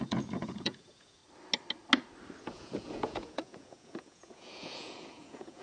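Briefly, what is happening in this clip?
Handling noise as a just-landed crappie is swung in on the line and gripped by hand in a plastic kayak: irregular clicks, knocks and rustles.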